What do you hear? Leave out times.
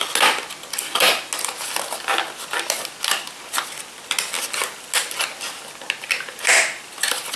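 A liquid foundation bottle being taken out of its box by hand: scattered small clicks, taps and knocks of cardboard and bottle.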